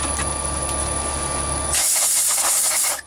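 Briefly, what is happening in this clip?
Chinese mini lathe running with a steady motor hum.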